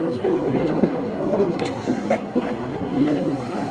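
Indistinct chatter of several people talking at once, mixed with a steady background rumble.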